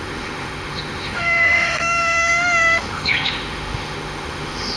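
Domestic tabby cat confronting a snake gives one long, level-pitched yowl of about a second and a half, starting about one and a half seconds in. A few brief high chirps follow.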